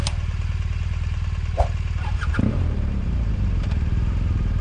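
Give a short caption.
Motorcycle engine running under way, heard from on the bike, with a few sharp clicks.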